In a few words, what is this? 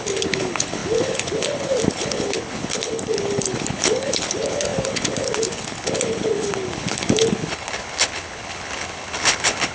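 pigeon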